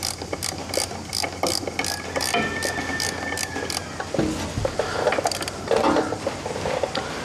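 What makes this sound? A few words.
ratchet wrench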